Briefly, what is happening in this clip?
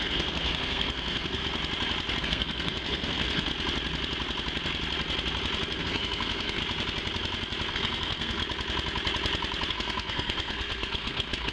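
Engine-driven coffee bean washing machine running steadily while loaded with coffee beans, a constant engine drone with a fast, even rattle.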